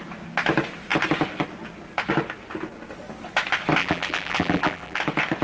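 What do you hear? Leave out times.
Small-arms fire.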